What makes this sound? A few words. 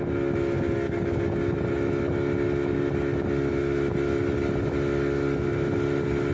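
outboard motor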